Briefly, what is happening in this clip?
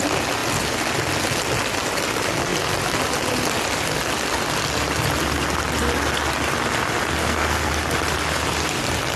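Steady rain falling, an even hiss with no breaks, with a low rumble coming in now and then.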